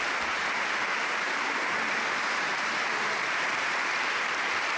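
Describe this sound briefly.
Audience applauding, a steady, sustained clapping that keeps going without a break.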